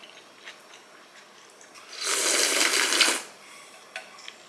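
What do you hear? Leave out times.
Metal chopsticks clinking and scraping against a stainless steel bowl of cold noodles, with several slurps of noodles in between.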